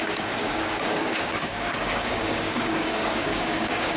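Sharp plastic clicks and knocks as an HP Smart Tank printer's cartridge access door is pulled open, several in the first two seconds and one more near the end, over a steady background hum.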